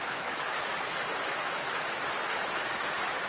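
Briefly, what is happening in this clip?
A steady, even rushing noise like rain, with no change in level throughout: the masking sound of a subliminal audio track.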